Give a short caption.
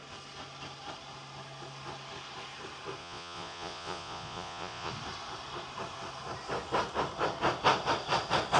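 Steam locomotive hauling a passenger train, approaching and passing close by, its rapid, even exhaust beats and hiss of steam growing steadily louder.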